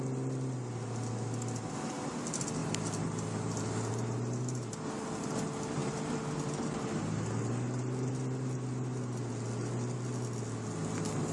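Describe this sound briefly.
Car engine and road noise heard from inside the cabin at cruising speed: a steady drone that holds its pitch.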